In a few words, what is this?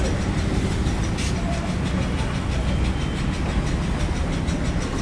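background noise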